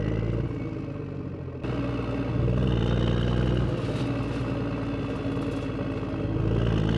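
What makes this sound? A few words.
diesel engine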